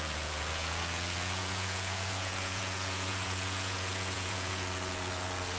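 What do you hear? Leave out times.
Paramotor engine and propeller running in flight, its pitch sagging and rising again several times as the throttle is eased back and opened up.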